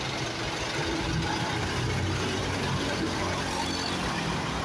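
Street traffic with a vehicle engine idling: a steady low hum that swells a little in the middle.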